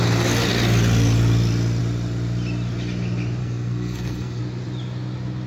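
A car driving past on a paved road: its tyre and engine noise swells to its loudest about half a second in, then fades away, over a steady low hum.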